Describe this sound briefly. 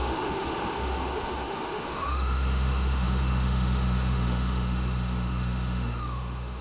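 Numatic Hetty Quick cordless vacuum motor running with the hose sealed off against a suction gauge.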